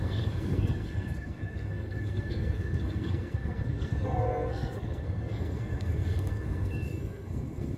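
Freight train of centerbeam flatcars loaded with lumber rolling steadily past: a continuous low rumble of wheels on rail, with a steady high whine through most of it that stops near the end. A short tonal note sounds about halfway through.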